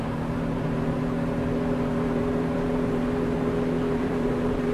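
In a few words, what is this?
outboard motor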